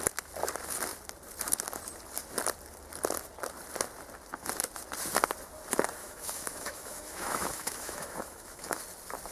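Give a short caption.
Footsteps through dry grass and forest-floor leaf litter: an uneven run of crunching, crackling steps.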